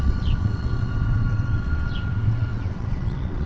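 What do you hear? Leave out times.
Electric motor and propeller of an E-flite UMX Pitts micro RC biplane whining in flight.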